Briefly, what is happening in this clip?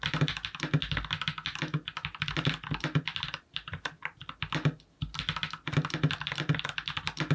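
Typing on a Glorious GMMK Pro mechanical keyboard with hand-lubed switches: a dense run of key clacks that breaks off briefly a few times.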